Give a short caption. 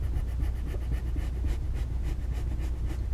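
Crayola colored pencil shading on bright white cardstock.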